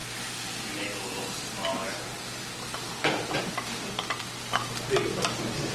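Minced garlic and radish sizzling in oil in a frying pan while a wooden spatula stirs and scrapes. A few sharp taps come from about the middle on, as chopped pickled radish is scraped in from a bowl.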